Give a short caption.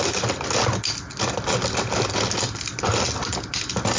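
Felt-tip marker writing on lined notebook paper on a hard table.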